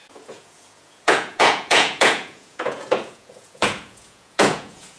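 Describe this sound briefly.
Sharp wooden knocks on plywood subfloor sheeting.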